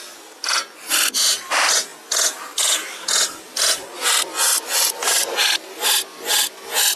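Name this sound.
hatchet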